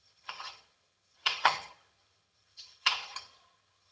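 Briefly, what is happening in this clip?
Chef's knife slicing a tomato on a cutting board.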